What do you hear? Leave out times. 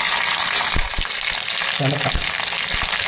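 Mustard seeds and curry leaves sizzling and crackling in hot oil in a small tempering pan.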